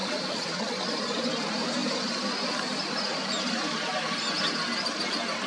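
Steady outdoor background noise: an even, constant wash with no distinct events standing out.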